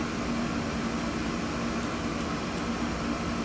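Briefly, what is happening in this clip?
Steady mechanical hum with a low drone, the kind a fan or air conditioner makes, with a couple of faint clicks.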